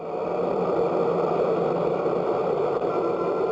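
A steady, even running noise like a motor, starting about a third of half a second in after a moment of complete silence and holding level.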